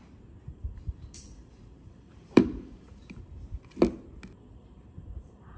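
Handling noise from a gold jar of Tsubaki hair mask turned in the hand: a brief rustle, then two sharp knocks about a second and a half apart, the first the loudest.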